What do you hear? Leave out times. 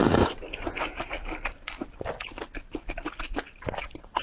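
Close-miked eating: noodles and soup slurped from a bowl, and wet chewing and smacking with many short clicks.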